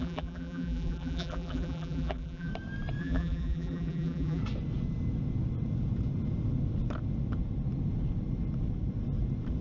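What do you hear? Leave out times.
Boeing 747-400 jet engines heard from inside the cabin: a steady whine and rumble while the aircraft taxis. After an abrupt cut, the engines spool up for takeoff with a rising whine and a growing low roar.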